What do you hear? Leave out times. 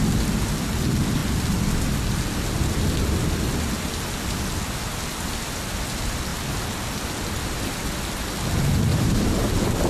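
Thunder rumbling over steady rain.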